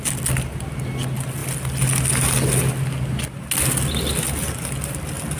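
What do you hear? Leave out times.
Dry fallen leaves and twigs rustling and crackling under a hand as mushrooms are pulled from the leaf litter, in short scattered spells. A faint steady low hum lies underneath.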